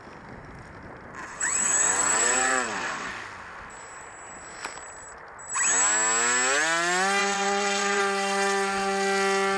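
FPV quadcopter's brushless motors spinning up with a rising whine and winding back down about one and a half seconds in. About five and a half seconds in they spin up again and settle into a steady, many-toned whine as the drone lifts off.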